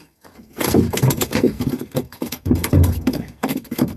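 A freshly caught mojarra flopping on the fiberglass floor of a small boat: a fast, irregular run of slaps and thuds that starts about a second in, with a few heavier thumps among them.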